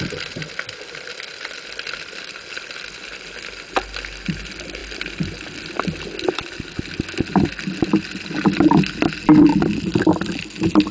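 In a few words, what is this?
speargun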